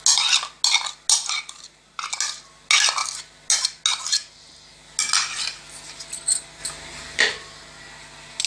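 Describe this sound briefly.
Spoon scraping and clinking against a bowl in a dozen or so short, irregular strokes, scooping thick marinade paste out onto a plate of fish.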